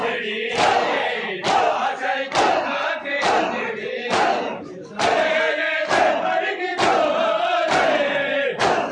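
A crowd of men beating their chests in unison in matam: a sharp, loud slap a little more than once a second. Massed male voices chant between the strikes.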